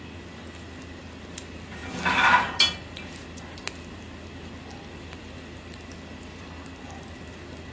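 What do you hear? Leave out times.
Peanuts rattling and scraping in a pan as they are stirred while being roasted.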